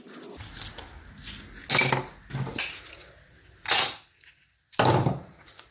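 Thin copper sheet being cut and handled: four short, sharp metallic crunches and clacks, roughly a second apart.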